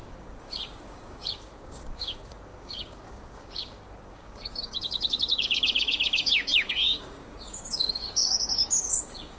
Nothe Gdns, Weymouth, Dorset, UK - Nothe Gdns